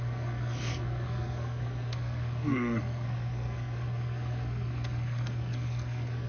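Steady low motor hum with a noisy mechanical drone over it, no change in pace. A short vocal sound comes about two and a half seconds in.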